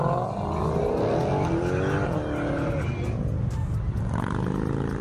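Ford Mustang convertible doing a burnout: loud engine revving high, the revs climbing and dropping again and again, with the rear tyres squealing on the pavement.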